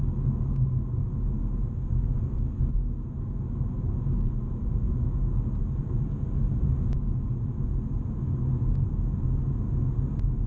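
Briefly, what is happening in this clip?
In-cabin sound of a BMW M240i's turbocharged 3.0-litre straight-six cruising, a steady low rumble of engine and road noise.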